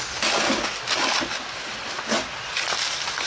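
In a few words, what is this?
shovel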